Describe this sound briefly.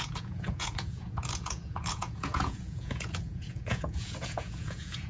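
Photos and paper being handled and pressed down on a scrapbook page.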